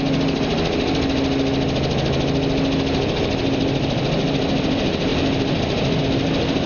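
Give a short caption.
Helicopter engine and rotor running as the helicopter lifts off and climbs, under a steady rush of wind noise.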